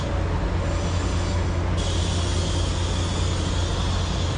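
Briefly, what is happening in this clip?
JR Kyushu KiHa 185 series diesel express train pulling into the platform.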